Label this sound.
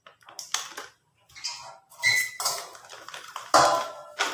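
plastic packet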